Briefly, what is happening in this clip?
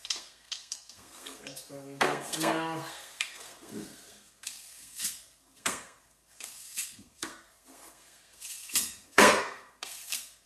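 Metal drywall knife scraping and knocking around the inside of a plastic five-gallon bucket, working clumps of joint compound, in a string of irregular scrapes and clacks.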